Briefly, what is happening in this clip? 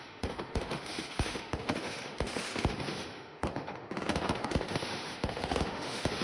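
Funke Supernaut 2 fireworks battery firing: a dense, continuous run of shot launches and crackling bangs, dipping briefly a few times before picking up again.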